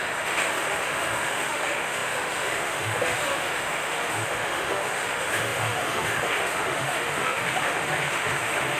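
Water running from a metal pipe and splashing steadily onto the bottom of an empty glass aquarium, filling the newly siliconed tank for a water leak test.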